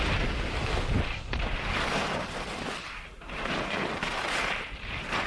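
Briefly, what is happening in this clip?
Skis scraping and hissing over thin snow during downhill turns, swelling and easing with each turn, with wind rushing over the microphone.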